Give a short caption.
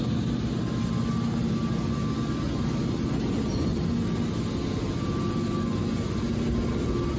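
Hydraulic scrap metal baler running.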